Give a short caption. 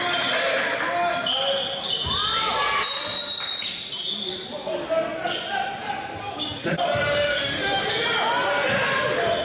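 A basketball being dribbled and bounced on a gym floor during live play, amid indistinct shouting and chatter from players and spectators that echoes through a large gymnasium.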